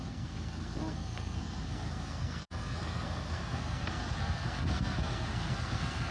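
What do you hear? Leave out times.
Ready-mix concrete truck running steadily with its drum turning, as wet concrete slides down the chute into a column footing form.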